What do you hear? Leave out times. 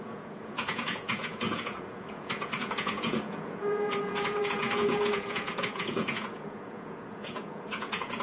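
Typing on a mechanical keyboard.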